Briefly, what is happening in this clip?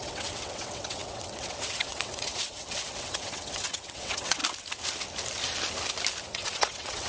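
Dry leaf litter, twigs and bark crackling and rustling: a dense run of small crackles.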